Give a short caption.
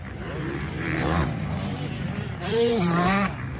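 Motocross bikes revving up and falling off repeatedly as they race the track and take a jump.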